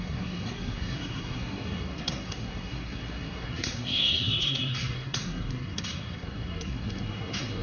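Scattered metallic clinks and taps of a wrench against the bolts and fins of a TVS Victor motorcycle's cylinder as they are being undone, over a steady low hum. A brief high ring sounds about four seconds in.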